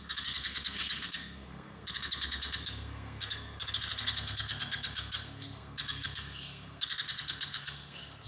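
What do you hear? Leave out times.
Eurasian tree sparrow giving its agitated 'fighting' chatter.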